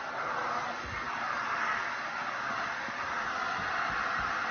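Halostar cordless stick vacuum running steadily, its motor whining with slight swells as the nozzle is worked across a rug.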